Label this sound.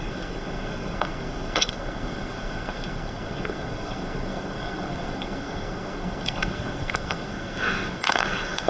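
mussel shell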